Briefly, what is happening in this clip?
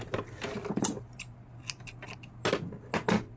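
Scissors snipping sewing thread at a sewing machine after a seam is finished: a series of sharp clicks.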